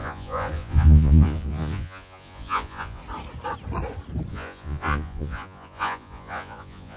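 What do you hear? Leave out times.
Two dogs, a pit bull-type dog and a husky, playing together, with scattered short dog noises.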